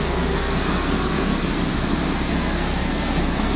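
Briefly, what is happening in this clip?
Steady rushing of a waterfall pouring into a pool.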